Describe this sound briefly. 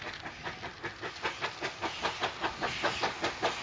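South African Railways steam locomotive working under steam.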